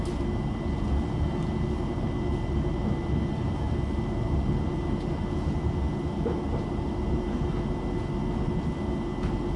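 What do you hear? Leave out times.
Bombardier Class 378 Electrostar electric train running, heard from inside the carriage: a steady low rumble from wheels and track.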